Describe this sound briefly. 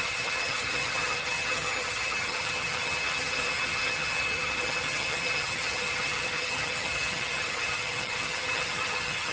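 Helicopter noise heard from inside the cabin: a steady rush with a constant high whine over it, unchanging in pitch.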